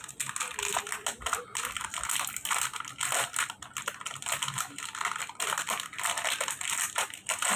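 Paper gift wrapping being crinkled and torn off by hand: an irregular run of rustles and crackles, with the sharpest crackle about three seconds in.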